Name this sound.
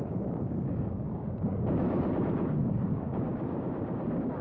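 gunfire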